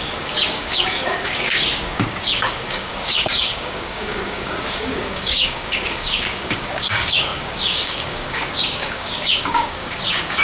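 Small birds chirping again and again in short high notes, with a few sharp clicks from hard-boiled eggshells being cracked and peeled by hand, the loudest crack a little past the middle.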